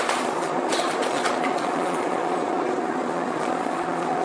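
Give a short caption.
JR 115 series electric train.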